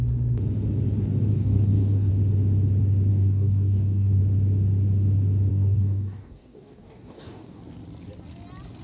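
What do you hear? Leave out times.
Loud, steady low drone of a passenger aircraft's engines heard inside the cabin.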